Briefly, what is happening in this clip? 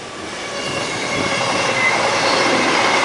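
Freight train's loaded car-carrier wagons rolling past and away, wheels clicking over rail joints.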